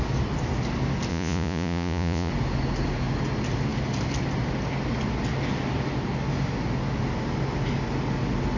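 Steady city traffic noise rising from the streets below, with a constant low hum underneath.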